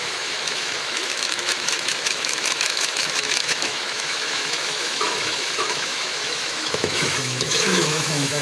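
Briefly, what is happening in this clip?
Chicken karahi sizzling and frying in a metal pot.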